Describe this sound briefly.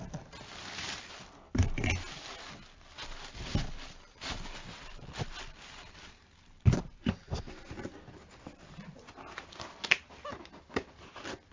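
Handling noises at a table.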